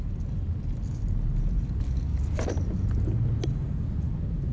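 Two sharp plastic clicks about a second apart, a clear plastic tackle box's latches snapping shut, over a loud steady low rumble.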